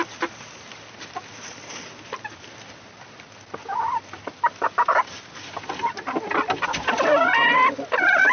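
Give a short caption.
Chickens clucking.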